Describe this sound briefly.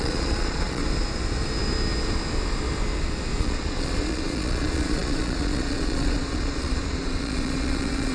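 Triumph Tiger 800's three-cylinder engine pulling along the road on the move, its note stepping up and gliding in pitch with the throttle. A steady rush of wind and road noise runs under it.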